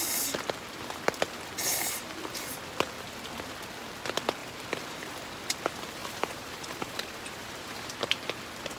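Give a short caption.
Light rain: scattered drops tapping irregularly over a faint steady hiss.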